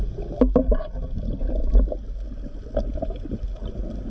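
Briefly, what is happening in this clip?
Underwater sound picked up by a submerged camera: a constant deep rumble of water moving over the housing, with gurgles and scattered sharp clicks.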